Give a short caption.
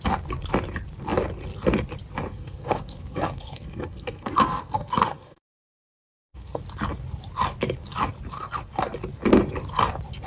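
Close-miked biting and chewing of a white block of food: a dense run of short crunches and mouth sounds.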